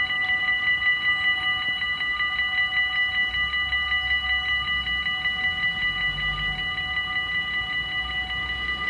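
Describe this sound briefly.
Warning bells of a Dutch automatic half-barrier level crossing ringing rapidly as the barriers come down, the signal that a train is approaching.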